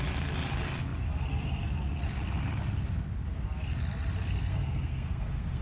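Lifted 4x4 mud truck's engine running steadily with a deep low rumble as the truck churns through deep mud.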